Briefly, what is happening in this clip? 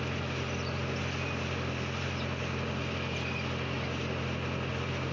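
Motorboat engine running steadily under way, with water rushing and splashing past the hull.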